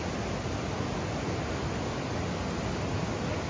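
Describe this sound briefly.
Class 6 whitewater rapids of the Niagara River rushing over and around boulders: a loud, steady, unbroken rush of churning water.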